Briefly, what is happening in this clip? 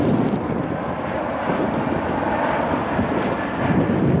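Embraer E-Jet regional jet's turbofan engines running on final approach with gear down, a steady jet rumble mixed with wind buffeting the microphone.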